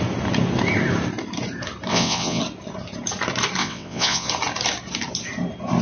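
Hot oil crackling and sizzling as a ring of donut dough is lowered into a frying pan on a square of baking paper, with the paper rustling as it is pulled out from under it. The crackling comes in irregular bursts, thickest in the middle.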